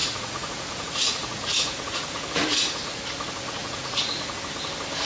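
Hair-cutting scissors snipping through a section of long, thick hair: about seven short, crisp cuts, irregularly spaced and quiet.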